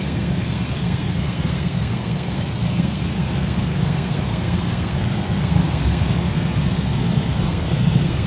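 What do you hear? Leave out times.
A steady, high-pitched insect chorus chirring without a break.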